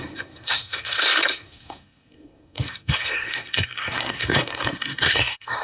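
Irregular rustling, scraping and clicks of a hand-held phone being handled while the person walks, with a brief dead gap about one and a half seconds in.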